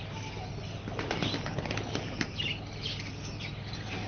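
A pigeon's wings flapping in a quick flurry of wingbeats about a second in, as it flutters off a hand.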